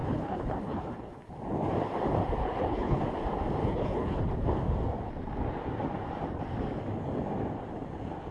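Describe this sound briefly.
Wind buffeting a GoPro's microphone during a fast descent on snow, mixed with the hiss and scrape of snow under the rider.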